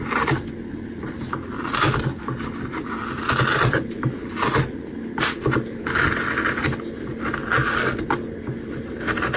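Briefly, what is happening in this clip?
Small hand carving knife cutting and scraping into cottonwood bark in short, irregular strokes, with sharp little clicks between them.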